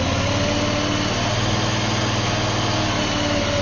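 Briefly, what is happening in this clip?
Hightop HT430 mini tracked skid steer loader's engine running steadily, its pitch dipping briefly several times as the loader arm and tracks are worked.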